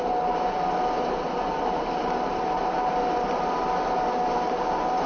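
Claas Jaguar 980 forage harvester working under load, chopping maize and blowing it into a trailer, with the tractor pulling the trailer running beside it. The sound is a loud, steady mechanical din with a constant high whine.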